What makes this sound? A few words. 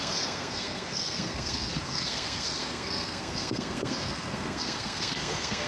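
bird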